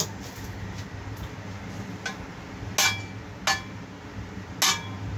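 Kitchenware being handled at the stove: a handful of sharp clinks and knocks from a metal frying pan, spatula and bowls, the loudest two about two and a half and four and a half seconds in, over a steady low hum.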